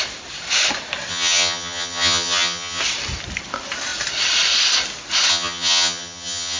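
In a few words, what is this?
breath through straw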